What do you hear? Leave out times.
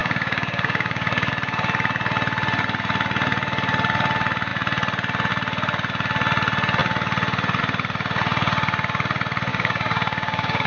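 Walking tractor's single-cylinder diesel engine running steadily as it pulls a mud-leveling board through a flooded paddy on cage wheels.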